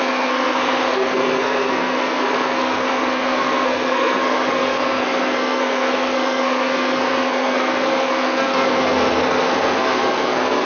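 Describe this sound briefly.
Large industrial drilling machine running steadily: a loud machine noise with a steady hum and whine.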